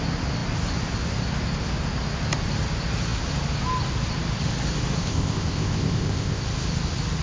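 Forest ambience: a steady low rumble with a faint steady insect hum above it, one sharp click about two and a half seconds in, and a brief high chirp about four seconds in.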